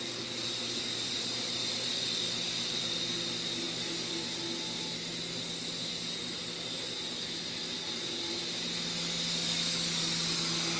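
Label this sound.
RC helicopter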